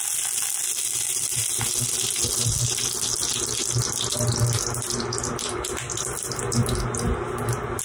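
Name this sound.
sizzling oil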